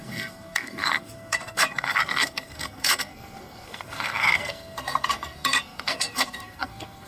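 Cutlery and dishes clinking and scraping during a meal: a string of irregular sharp clicks and knocks, with a couple of short scraping passes in between.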